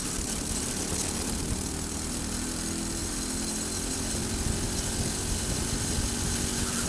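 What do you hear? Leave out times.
Briggs & Stratton single-cylinder four-stroke kart engine running hard at around 5,000 rpm, its pitch rising and falling with the throttle through the corners, with wind rushing over the onboard camera microphone.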